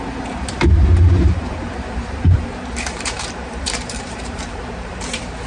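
Handling noises: a low thump about half a second in, another shorter one a little later, then a run of light crinkling and clicking.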